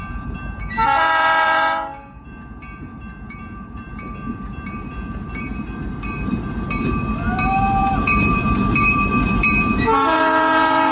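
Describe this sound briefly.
Diesel locomotive's multi-chime air horn sounding the grade-crossing signal, two long blasts, a short one and a final long one, over a crossing bell ringing steadily. The locomotive's engine and wheels rumble louder as it draws up to the crossing during the last blast.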